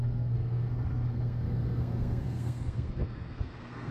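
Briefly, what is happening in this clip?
A 90 hp outboard motor pushing a boat at cruising speed: a steady low engine hum, with water rushing in the wake.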